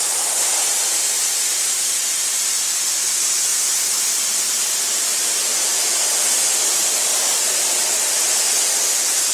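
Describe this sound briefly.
Aerogommage gun blasting fine abrasive with compressed air to strip the finish off a wooden chair: a steady hiss of air and grit.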